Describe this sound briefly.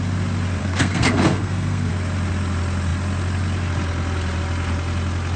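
Diesel engine of a CAT E120B hydraulic excavator running steadily while it digs and loads soil, with occasional sharp knocks.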